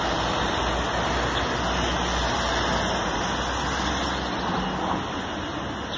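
Steady street background of road traffic: an even rush with a low rumble underneath that eases off about four and a half seconds in.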